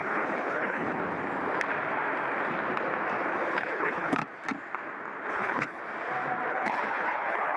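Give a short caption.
Ice hockey play on an indoor rink: a steady scraping hiss of skate blades on the ice, broken by about half a dozen sharp clacks of sticks and puck.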